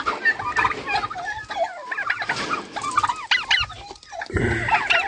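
A flock of black turkeys calling: many short, overlapping chirping and clucking calls that keep coming.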